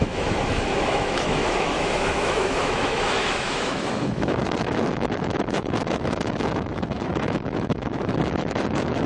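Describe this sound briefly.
Train running at speed, heard from an open carriage window with wind on the microphone.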